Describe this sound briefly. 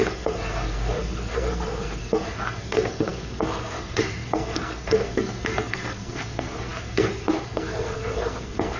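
A spatula stirring and scraping thick masala paste around a non-stick frying pan.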